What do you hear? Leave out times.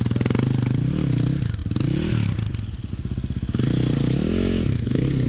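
Dirt bike engine running close by, mostly steady.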